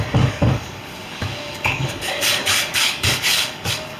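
Hands patting a folded block of puff pastry dough, a few soft thumps in the first second, then brushing and rubbing over the dough and the floured stone countertop.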